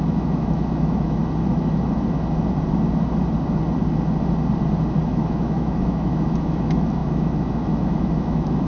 Soundscapes > Other
inside of my freezer
sounds like a delta flight own sound recorded with iphone 16 pro voice memos app
freezer, fridge, ice